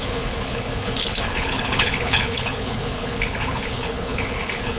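A dog and a young pet groundhog play-wrestling on carpet: a few light clicks and scuffles about a second in and again around two and a half seconds in, over a steady low room hum.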